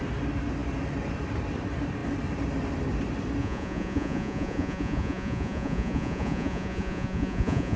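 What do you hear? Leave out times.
Kansas City Southern freight train of covered grain hopper cars rolling past close by, with a steady rumble of steel wheels on the rails.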